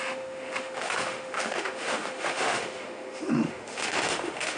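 Crunchy Andy Capp's Fire Fries corn snack being chewed, a quick run of crisp crunching clicks, with a short low hum about three and a half seconds in. Near the end the foil snack bag crinkles sharply as a hand reaches into it.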